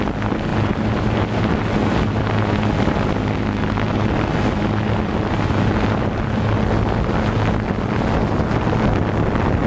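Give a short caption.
DJI Phantom 2 quadcopter's electric motors and propellers running steadily in flight, picked up by the GoPro mounted on the drone: a steady hum that wavers slightly in pitch, under a rush of wind noise on the microphone.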